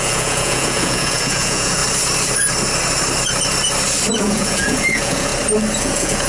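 Tractor engine running steadily as it tows a potato planter across a field, together with the planter's running gear. A few sharp knocks come through.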